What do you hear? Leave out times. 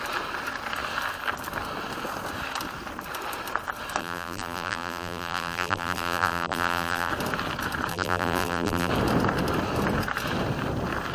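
Mountain bike riding along a dry dirt singletrack: tyres rolling over gravel and dirt, with the frame rattling and clicking over the bumps.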